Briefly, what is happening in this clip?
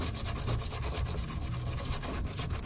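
80-grit sanding disc rubbed by hand over a fibreglass bumper in rapid back-and-forth strokes, sanding down a small marked raised spot in the gelcoat.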